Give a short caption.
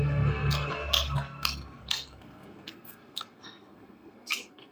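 Close-miked chewing and wet mouth sounds of a person eating rice and chicken curry: a steady run of short smacks and clicks.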